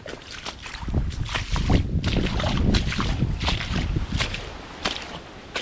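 A hiker's footsteps wading through shallow swamp water and mud, a steady run of splashing, sloshing steps, with a low rumble of wind on the microphone.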